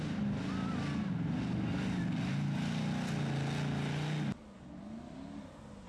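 Off-road racing buggy's engine revving up and down repeatedly as the buggy climbs out of a deep mud hole. About four and a half seconds in, the sound cuts off abruptly to a quieter engine revving.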